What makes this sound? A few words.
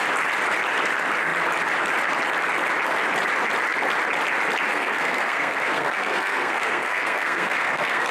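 applause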